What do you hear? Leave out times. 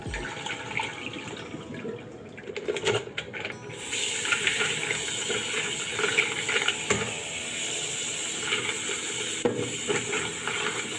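Kitchen tap running into a plastic tray of mussels in a stainless steel sink, water splashing steadily as hands rub and shuffle the mussels, with irregular small clicks of shell on shell.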